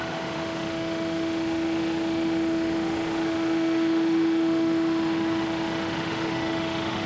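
Steady mechanical hum from a running machine: one constant mid-pitched tone with fainter steady tones above and below, over an even rushing noise.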